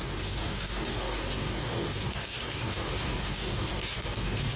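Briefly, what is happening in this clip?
Sheet paper being handled and folded, with many small, irregular crisp crackles and rustles over a faint steady low hum.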